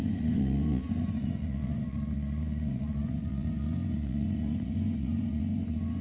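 Sport motorcycle idling close by, its engine running steadily, with a brief rise in pitch from a throttle blip about half a second in.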